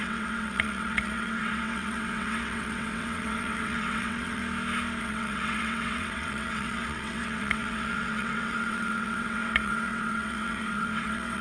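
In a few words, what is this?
ATV engine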